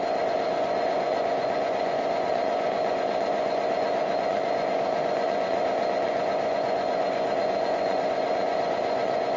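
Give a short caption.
Class 66 locomotive's EMD 710 two-stroke V12 diesel engine running steadily in its engine room, a loud, unchanging drone with a strong, steady tone.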